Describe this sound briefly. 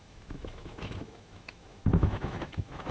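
Plastic fermenter bucket being lidded and handled: a string of hollow plastic knocks and clicks as the lid is pressed on.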